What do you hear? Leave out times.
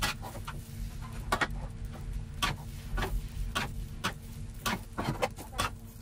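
Wooden chopsticks and a metal spatula clicking and scraping against a metal wok as rice vermicelli is tossed, in irregular taps, over a faint steady hum.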